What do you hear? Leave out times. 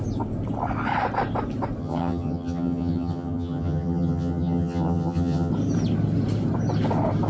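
Chickens at a poultry seller's: chicks cheeping in many short, high, falling peeps, with some clucking, over a steady low hum.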